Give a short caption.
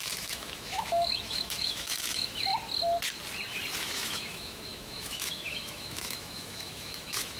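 Leafy branches rustling and snapping in a series of short bursts as tofu-tree leaves are plucked by hand, over a steady high insect drone with scattered bird chirps.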